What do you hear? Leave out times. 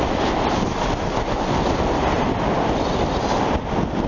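Strong mountain wind buffeting the camera microphone: a loud, continuous, deep rumble of wind noise.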